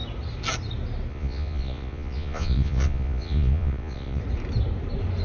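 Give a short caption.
Hands rustling and pulling at the old torn stuffing and fabric under an antique upholstered chair seat, with a few sharp clicks or snaps along the way, over a steady low rumble.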